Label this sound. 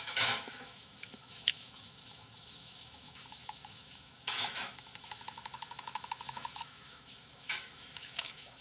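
packaging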